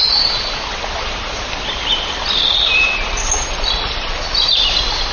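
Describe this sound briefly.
Birds chirping in short, scattered calls over a steady rush of running water.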